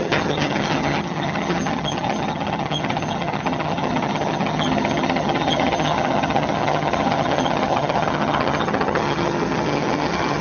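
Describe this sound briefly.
Caterpillar 631E wheel tractor-scrapers running their diesel engines as they drive over the dirt.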